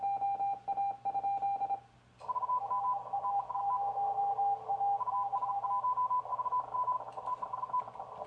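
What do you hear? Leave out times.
Morse code on a 40 m ham transceiver: the operator's own CQ call keyed out as a steady sidetone beep. It alternates with spells of receiver hiss in which fainter Morse signals from other stations come through.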